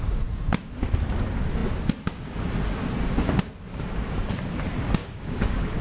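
Fireworks display: aerial shells bursting in a string of sharp bangs about a second apart, over a continuous rumble and crackle.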